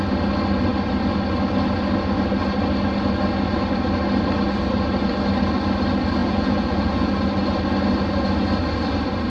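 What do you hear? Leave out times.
Hino Blue Ribbon RC monocoque bus engine running steadily while the bus is under way, heard from inside the cabin.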